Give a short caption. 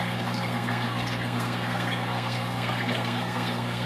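Running aquarium water: a steady trickling, bubbling wash with a constant low hum underneath.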